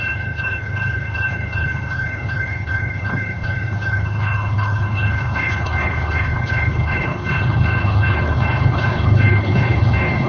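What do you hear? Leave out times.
BNSF freight train's diesel locomotives approaching, their low rumble growing steadily louder.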